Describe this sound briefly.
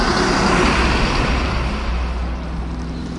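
A motor vehicle passing close by.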